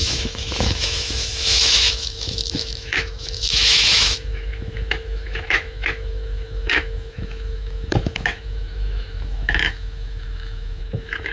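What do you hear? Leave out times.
Oriental Shorthair cat shifting and scratching inside a clear plastic bowl bed.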